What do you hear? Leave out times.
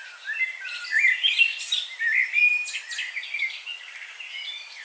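Small birds chirping and calling busily, in three bouts of rapid short chirps separated by quieter stretches, over a faint steady outdoor hiss.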